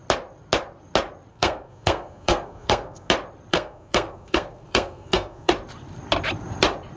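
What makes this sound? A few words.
mallet on sheet metal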